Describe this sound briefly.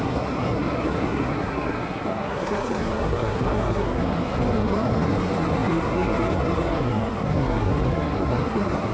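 Sea surf washing and breaking over a rock ledge, with wind buffeting the microphone in a low rumble.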